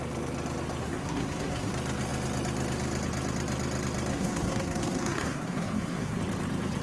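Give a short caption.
The 26 hp diesel engine of a Ford garden tractor idling steadily.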